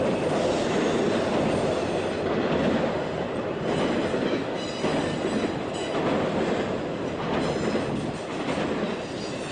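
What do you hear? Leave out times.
Double-stack intermodal freight train rolling across a steel girder bridge: a steady, loud rumble of cars and wheels with repeated sharp clicks, the loudness swelling and dipping as the cars pass.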